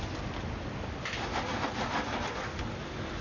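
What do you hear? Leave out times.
Steady hiss and rumble of a street food stall at work: oil frying in the open deep fryer mixed with passing traffic, with scattered metallic clinks and clatter as a wire strainer and tongs handle the sweet potato balls.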